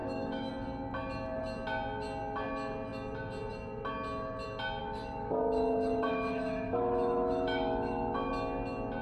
St.Volodymyrs Cathedral, Tarasa Shevchenko Blvd, Kyiv, Ukraine - Easter Sunday Bells
zoom recording of bells as Orthodox families line for blessing outside St.Volodomyr's on Easter Sunday
8 April 2018